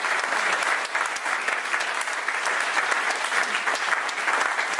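Audience and cast applauding at a theatre curtain call: many hands clapping together, steady throughout.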